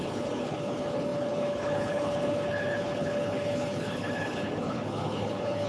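A paper sheeting line for A4 reams running, its reels of paper web unwinding and feeding through the machine: a steady mechanical noise with a constant mid-pitched hum.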